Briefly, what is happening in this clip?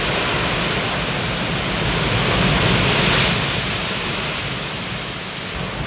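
Ocean surf washing on the shore.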